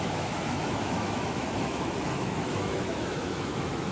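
Khairi river rapids rushing over rocks: a steady, even rush of water.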